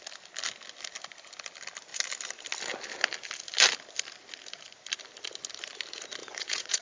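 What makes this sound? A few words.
wrapper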